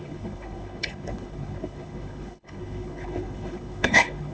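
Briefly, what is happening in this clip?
A table knife clicking and scraping against a serving tray as soft white cheese is cut, in several short bouts.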